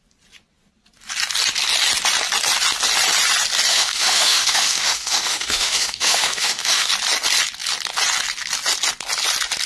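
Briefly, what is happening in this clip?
A clear plastic bag is crinkled and torn open in the hands.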